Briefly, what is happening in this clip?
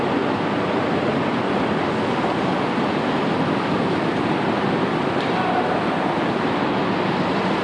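Blast furnace tap hole blowing flame and sparks during a cast: a loud, steady rush of noise that does not let up.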